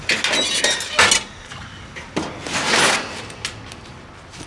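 Clinks and rattles of small hard objects being handled, with the sharpest click about a second in, then a few scattered knocks that thin out.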